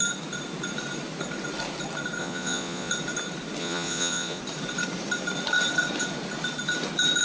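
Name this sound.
dog bell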